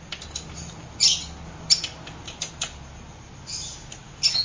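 Hand wrench clinking and scraping on a motorcycle's rear chain adjuster bolt as it is turned to set the chain tension. It makes a few sharp, irregular metallic clicks, the loudest just over a second in and near the end.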